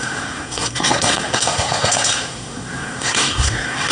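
Footsteps moving quickly through dry leaf litter, with rustling and scattered sharp twig snaps; the loudest snaps come about one and a half seconds in and again near three and a half seconds.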